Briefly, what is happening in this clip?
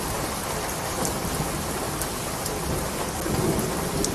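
Steady rain with many small drop ticks.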